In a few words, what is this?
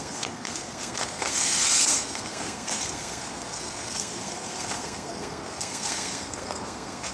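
sleeping bag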